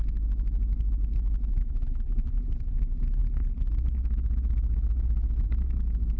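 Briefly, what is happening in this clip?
Steady low rumble of a motor vehicle driving slowly uphill, with engine and road noise heard from the vehicle carrying the camera.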